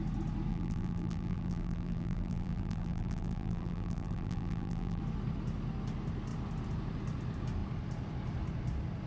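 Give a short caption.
Ford F-250 Super Duty's 6.7-litre Power Stroke V8 turbo-diesel idling steadily.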